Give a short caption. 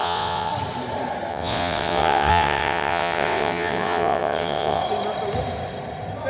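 Basketball game in a large, echoing sports hall: the ball bouncing on the wooden court over and over, sneakers squeaking, and indistinct shouts from the players.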